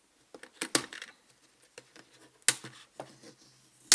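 Plastic tear-off tabs on a plastic bucket lid being pulled up by hand: a few sharp plastic clicks and snaps, the loudest about a second in and near the end, with light handling between them.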